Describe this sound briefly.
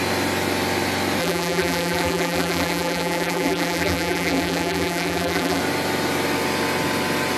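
A motor running steadily without a break, a machine drone made of several steady tones.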